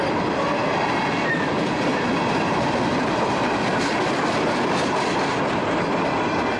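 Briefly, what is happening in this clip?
Empty CSX coal train's steel hopper cars rolling past at close range, a loud, steady run of wheel and car noise on the rails.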